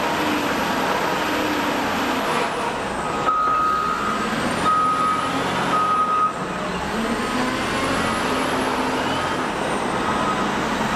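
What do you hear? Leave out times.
Caterpillar 972M wheel loader's diesel engine running under load, its pitch rising and falling as it digs into sand and drives with a full bucket.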